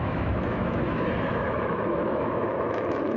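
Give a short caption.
An F-16 Fighting Falcon's jet engine during an aerobatic display pass.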